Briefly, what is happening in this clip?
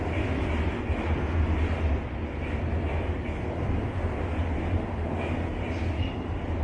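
Shanghai Metro Line 10 train running, heard from inside the carriage: a steady deep rumble with wheel-on-rail noise.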